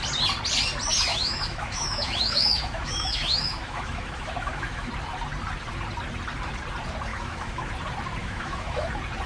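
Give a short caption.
Shallow stream trickling steadily over its bed. Above it, a bird gives quick, falling high calls.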